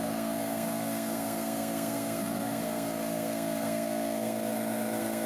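Iwata Silver Jet airbrush compressor running steadily with an even motor hum, while the airbrush, set to 10 PSI, hisses as it sprays.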